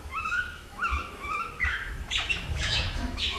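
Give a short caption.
Common myna calling.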